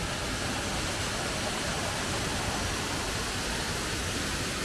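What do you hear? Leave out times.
Waterfall about 20 m high in heavy rainy-season flow: a steady, unbroken rush of falling water.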